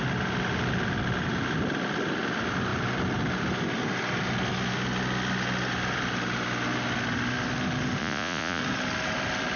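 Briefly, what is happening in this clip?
Kubota compact tractor's diesel engine running steadily, with a slight rise and fall in pitch, as it drives a rear rotary tiller through wet paddy mud.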